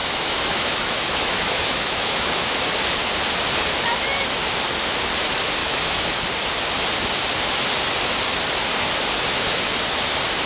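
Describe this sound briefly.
Water rushing steadily over the rocks of a stream below a waterfall, a loud even rush of white water.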